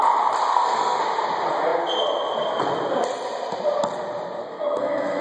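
Men's voices talking and calling out, echoing off the walls of an enclosed racquetball court, with a few sharp knocks partway through.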